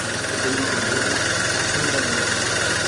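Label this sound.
horn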